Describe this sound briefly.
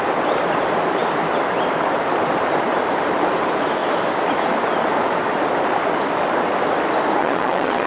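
Shallow river water running over a stony, pebbled bed: a steady, even rushing of water. Faint high chirps sound a few times over it.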